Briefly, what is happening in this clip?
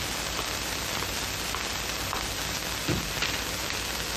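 Steady hiss of an old film soundtrack.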